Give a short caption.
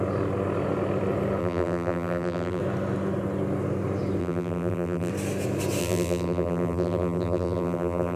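Helicopter hovering: a steady drone from its rotor and engine, made up of an even stack of low tones.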